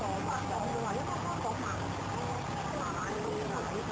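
Indistinct voices talking, not clearly audible, over a steady low hum.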